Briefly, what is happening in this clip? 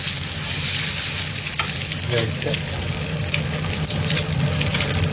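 Eggs frying in hot oil in a small frying pan on a gas hob.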